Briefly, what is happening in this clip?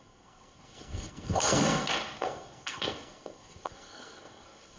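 A golf swing with a Cobra DarkSpeed driver: a rising whoosh on the downswing.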